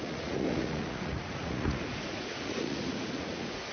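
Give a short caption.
Ocean surf washing on a beach, with wind buffeting the microphone.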